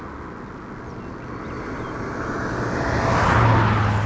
Lithuania, Siaudiniai, high voltage wires and traffic
crackling high voltage wires and traffic on the road